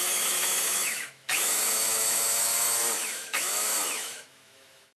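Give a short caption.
Electric mini food chopper (Matsusho) whirring in pulses as its blades chop garlic, shallots, chili and kencur into spice paste.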